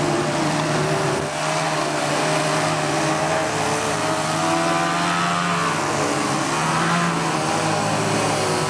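RC 3D profile airplane's motor and propeller running, its pitch wavering up and down with the throttle as the plane tumbles and then hovers nose-up in a prop hang.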